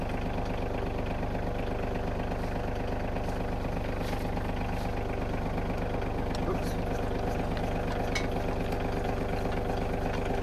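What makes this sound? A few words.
tractor engine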